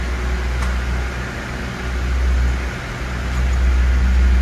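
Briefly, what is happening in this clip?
Grand Rapids Model 570 reciprocating-table surface grinder running: a steady motor hum with a thin high whine.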